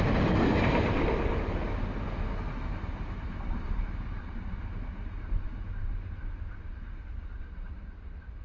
Wai'ao Station, Toucheng Township - Train traveling through
Waiting at the train station platform, Train traveling through, Binaural recordings, Zoom H4n+ Soundman OKM II